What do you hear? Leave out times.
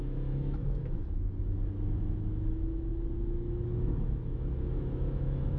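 Volkswagen Caddy 2.0 TDI four-cylinder turbodiesel pulling hard under full-throttle acceleration, heard from inside the cabin.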